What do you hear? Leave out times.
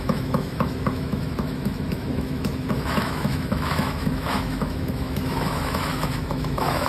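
Hard sugar drops (batashe) being scraped off a floor with a plastic scraper and swept into a pile, giving a run of irregular light clicks and rattles as the crisp drops knock together and scrape along the surface. A steady low hum runs underneath.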